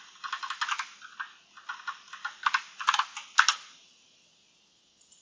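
Computer keyboard typing: a quick run of keystrokes for about four seconds, then it stops.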